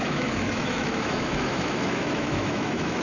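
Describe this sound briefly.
Automated side-loader garbage truck running steadily, its engine working as the hydraulic side arm lifts and tips a wheeled bin into the hopper.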